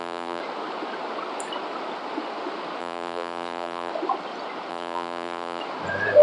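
Shallow creek water running over rocks, a steady rushing hiss. Near the end comes a short, louder voice-like sound.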